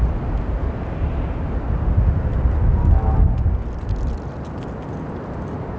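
Wind buffeting the microphone: an uneven low rumble that eases about four seconds in.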